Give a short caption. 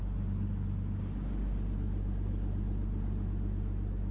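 The boat's single inboard diesel engine running steadily with a low rumble as the Albin 28TE moves through calm water.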